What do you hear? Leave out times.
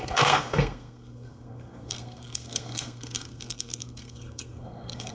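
Small plastic accessory parts and clear plastic clamshell packaging being handled: scattered clicks, taps and rattles.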